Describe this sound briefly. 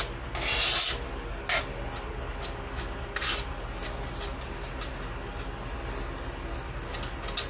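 Metal palette knife scraping and spreading a gritty paste of coarse Prussian Blue pigment and linseed oil across a paint-grinding plate, in many short strokes.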